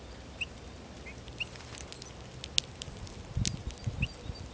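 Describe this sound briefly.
Eurasian bullfinches pecking and cracking sunflower seeds on snow: many small, sharp, irregular clicks.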